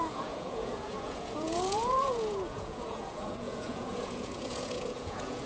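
A high-pitched voice over steady background chatter: a short falling call at the start, then a longer drawn-out call that rises and falls in pitch about one and a half seconds in.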